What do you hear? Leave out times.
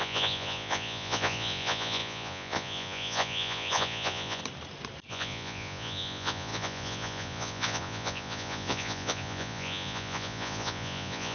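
Scattered water drops tapping singly and irregularly on a tent's fabric over quiet forest ambience, with patches of faint high chirping now and then.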